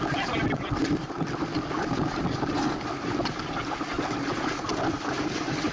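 Wind buffeting the microphone and water rushing along the hull of a Santana 525 sailboat under sail, a steady wash of noise with a constant hum underneath.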